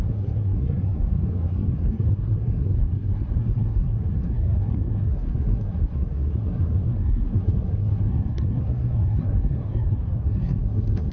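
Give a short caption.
Steady low rumble of a moving car's engine and tyres, heard from inside the cabin.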